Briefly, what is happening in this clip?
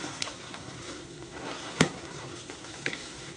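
Loose salad greens rustling as they are tipped from a plastic clamshell container into a salad spinner basket, with a few sharp plastic clicks and knocks.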